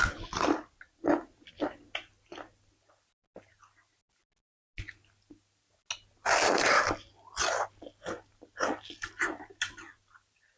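Peeled raw sugarcane bitten and chewed: a crunching bite at the start, then scattered chewing crunches, with a louder, longer crunch about six and a half seconds in.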